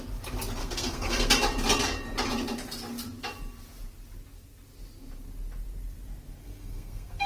cologne - bonn, airport, automatische tuer
soundmap: köln/ nrw
automatische tür im zugangsbereich von der parkebene, abends
project: social ambiences/ listen to the people - in & outdoor nearfield recordings - listen to the people
5 June 2008